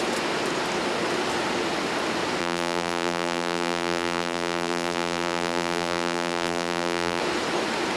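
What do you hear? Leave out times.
Steady rushing cabin noise inside a Boeing 787-8 airliner.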